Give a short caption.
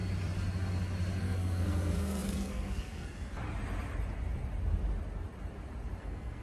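V8 diesel engine of a Winnebago motorhome running while under way, heard from inside the cab together with road rumble.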